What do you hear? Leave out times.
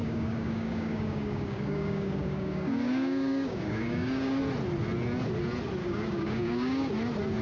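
Snowmobile engine running at trail speed under the rider.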